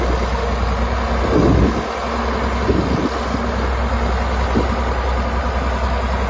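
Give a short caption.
Diesel engine of an old Caterpillar motor grader running steadily under load as it creeps along, its blade scraping and spreading sand. Short thumps come at irregular intervals over the engine's low drone.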